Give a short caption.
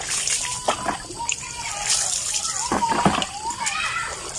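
Water scooped by hand from a bucket and splashed over a person's body, with repeated splashes and trickling.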